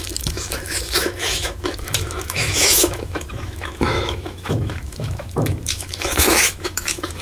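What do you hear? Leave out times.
Close-miked eating of black bean noodles: metal forks and spoons clink and scrape against stainless steel bowls.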